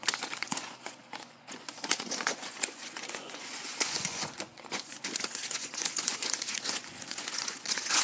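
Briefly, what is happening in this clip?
Foil pouch of freeze-dried astronaut ice cream being opened and handled: the packaging crinkles and crackles irregularly throughout.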